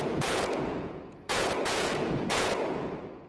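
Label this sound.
pistol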